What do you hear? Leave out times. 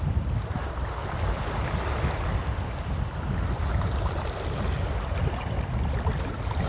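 Wind buffeting the microphone with a steady low rumble, over the wash of small waves in shallow seawater.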